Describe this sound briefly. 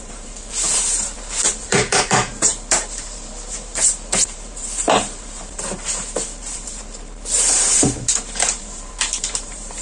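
Objects being handled and set down on a desk.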